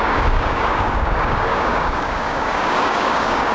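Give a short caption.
Jet airliner engines running loud and steady at close range, a dense roar centred in the mid range. A low rumble swells and fades a few times.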